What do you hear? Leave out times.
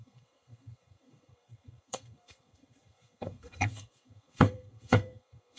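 Cleaver chopping through button mushrooms onto an end-grain wooden cutting board.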